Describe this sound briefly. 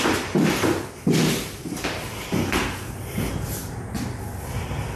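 Footsteps on a hardwood floor.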